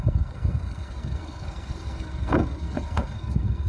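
Ford Escape EcoBoost engine idling with a low rumble, and two sharp clicks about two and a half and three seconds in as the rear door is unlatched and opened.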